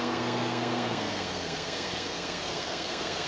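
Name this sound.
diesel train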